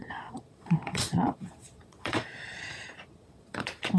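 Small hard clicks, then about a second of rattling as loose rhinestones are jiggled in a plastic tray.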